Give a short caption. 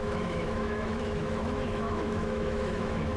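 Tateyama Tunnel Trolleybus, a rubber-tyred electric bus with a VVVF inverter driving an AC motor, running at steady speed, heard from inside the bus. A low rumble comes with a steady electric whine that holds one pitch throughout.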